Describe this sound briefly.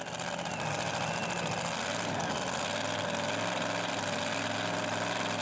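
Supercharged pulling truck's engine running hard and loud, its pitch climbing and wavering as it revs on a pull.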